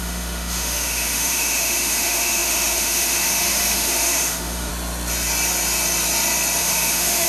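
Craftsman 6-inch bench grinder running at speed with a wire wheel scrubbing rust and corrosion off a brake caliper slide pin: a steady motor hum under a scratchy wire-brushing noise. The brushing grows louder briefly about four and a half seconds in, as the pin is pressed harder to the wheel.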